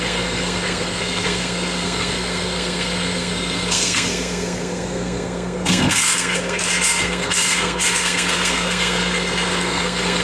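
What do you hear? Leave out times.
Steady low hum and noise of an M7 commuter railcar heard from inside its small restroom.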